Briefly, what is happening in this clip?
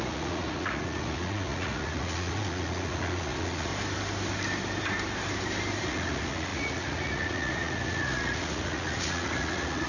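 Sugar mill cane carrier conveyor and its electric drives running.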